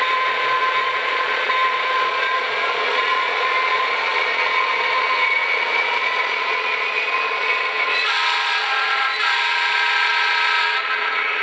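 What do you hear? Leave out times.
Model diesel locomotive's onboard sound system running a steady diesel engine sound.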